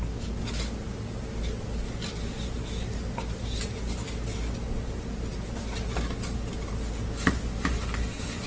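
Hands handling plywood parts and spring clamps on a workbench: scattered light clicks and rubbing, with one sharp click about seven and a half seconds in. A steady low hum runs underneath.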